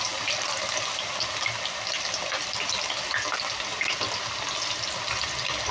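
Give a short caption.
Okra pakoda in gram-flour batter deep-frying in hot oil in a kadai: a faint, steady sizzle with many small crackles.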